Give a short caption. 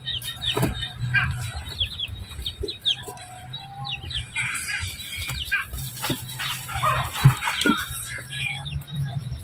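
Farmyard poultry calling.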